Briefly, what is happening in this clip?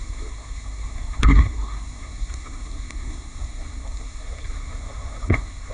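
Air bubbles streaming past an underwater microphone in a garden pond.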